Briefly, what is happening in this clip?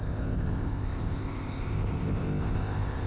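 Honda CB500F parallel-twin engine pulling under acceleration, rising in pitch, over a steady low rumble of wind and road noise.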